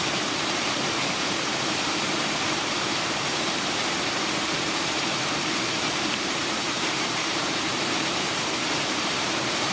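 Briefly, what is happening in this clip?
A steady, unchanging rushing noise with a faint low hum in it.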